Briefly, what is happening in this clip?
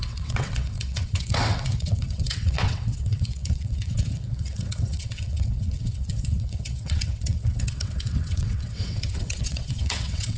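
Wood fire burning in a fireplace: a steady low rumble from the flames, with scattered sharp crackles and pops.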